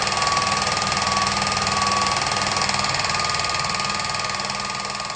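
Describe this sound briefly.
Film projector running.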